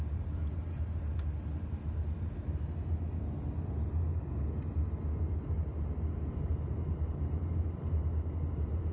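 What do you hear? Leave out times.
Steady cabin noise of an Airbus A320 in flight, heard inside the cabin at a window seat over the wing: a continuous deep rumble from the engines and airflow.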